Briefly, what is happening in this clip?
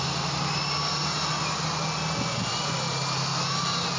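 Electric radio-controlled model helicopter in flight: its motor and rotors whine, the pitch rising and falling as the throttle is worked.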